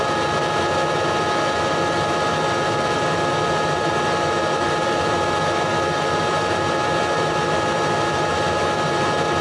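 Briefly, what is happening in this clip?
Laser engraving machine running steadily: an even mechanical hiss with a few constant high whining tones, like fans and extraction running.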